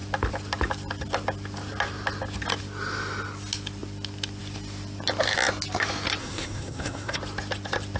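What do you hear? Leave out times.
Small clicks and taps of a screwdriver and metal parts being handled against a vacuum cleaner's aluminium casing.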